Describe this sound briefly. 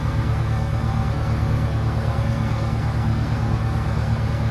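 Steady low hum with a few steady buzzing tones above it, unchanging throughout.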